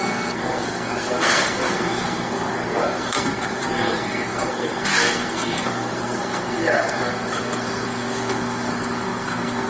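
Thermo Microm HM 355S motorized microtome powered on, giving a steady hum; a higher whine cuts off about half a second in. A few soft swishes and one sharp click about three seconds in break the hum.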